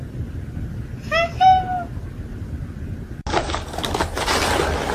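Orange-and-white cat giving a two-part "hahenggg" call instead of a meow about a second in: a short bending note, then a longer steady one. From about three seconds in, a steady hiss with a few clicks takes over.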